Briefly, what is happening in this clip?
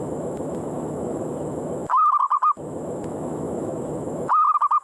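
Zebra dove (perkutut) calls played as a lure: short, rapid, trilling coos, the 'ngerot' challenge call that draws wild doves in to fight.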